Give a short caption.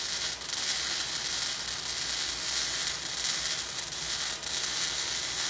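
MIG welding arc crackling steadily as a student runs an overhead fillet weld, with a few brief pops.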